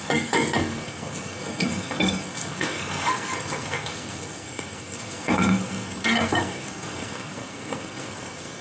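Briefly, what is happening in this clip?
Hot oil sizzling steadily from deep-frying Maggi noodle balls, with a few sharp metallic clinks in short clusters as a utensil knocks against the pan and plate while the fried balls are lifted out.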